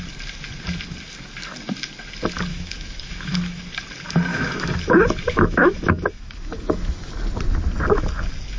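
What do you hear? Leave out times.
Underwater sound picked up through a camera's waterproof housing.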